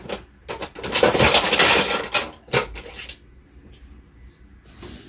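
Large sheets of paper and card rustling as a stitched journal page is flipped over and handled, loudest about a half to two and a half seconds in, with a few light clicks.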